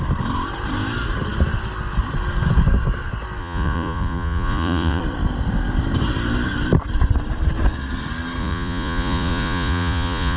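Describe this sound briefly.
1983 Yamaha IT 250's two-stroke single-cylinder engine being ridden hard, its revs climbing and dropping over and over.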